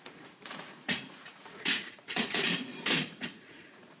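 Irregular clicks and soft knocks, about six in four seconds, from a person walking across a hardwood floor while carrying the recording phone: footsteps and handling noise on the phone.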